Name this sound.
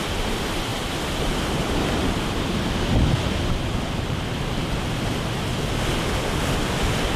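ocean waves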